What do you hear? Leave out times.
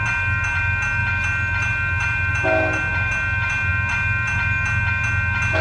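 BNSF diesel freight locomotives' horn sounding the grade-crossing signal.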